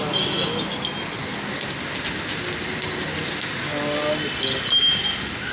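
Several short, bright metallic clinks with a brief ring, the loudest right at the start and about four and a half seconds in, over faint background voices.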